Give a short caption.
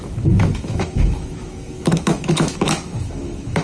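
Irregular clicks and taps of a screwdriver turning out the screws of a portable generator's side service panel, coming in small clusters.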